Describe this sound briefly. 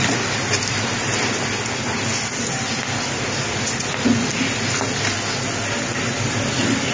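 Ridged snack crackers sizzling in shallow oil in a nonstick pan, a steady hiss with scattered small pops, while a spatula turns them as they fry to golden brown.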